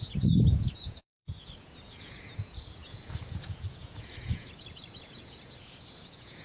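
Small birds singing, a continuous stream of rapid high chirps and trills. Near the start a low rumble of wind or handling on the microphone is heard, then a brief dropout.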